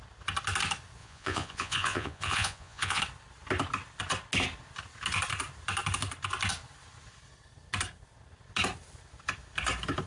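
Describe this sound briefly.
Typing on a computer keyboard: quick runs of key clicks with a couple of short pauses, over a low steady hum.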